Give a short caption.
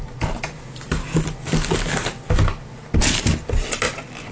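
Scattered light clicks, taps and rustles of trading-card packaging being handled and opened.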